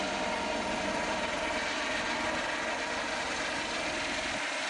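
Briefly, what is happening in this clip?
Light helicopter flying close by: steady rotor and turbine noise with a constant whine.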